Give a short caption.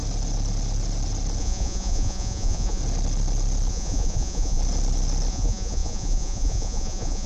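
Light propeller aircraft's piston engine and propeller droning loudly in the cockpit on final approach and touchdown, with a steady high whine alongside.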